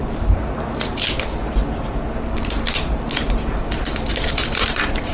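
Wax paper wrapper of a 1979 Topps basketball pack crinkling and tearing in a series of short bursts as it is peeled open.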